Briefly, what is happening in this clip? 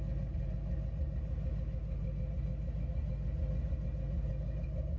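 1969 Ford Bronco's 351 H.O. V8 idling steadily through its Flowmaster dual exhaust.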